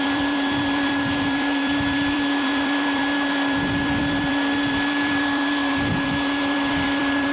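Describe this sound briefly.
Bee vacuum running steadily, its motor giving a constant whine as it sucks swarming honeybees off an apple-tree branch through a corrugated hose, with occasional low bumps.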